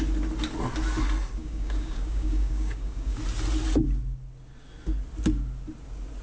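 Slabs of bowhead whale maktak, the skin and blubber, being handled and set down on cardboard: several sharp knocks and thuds, with rustling in between. Under them runs a steady low hum.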